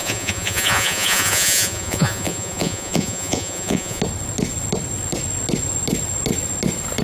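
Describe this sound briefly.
Hatchet head knocking on the top of a bamboo stake, driving it into sandy ground.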